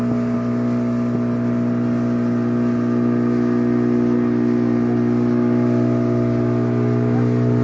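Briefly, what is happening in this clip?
Speedboat engine running steadily at cruising speed, a constant drone that grows a little louder over the stretch.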